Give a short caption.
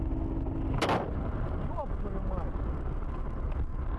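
Heavy road and wind rumble inside a car travelling at about 125–135 km/h.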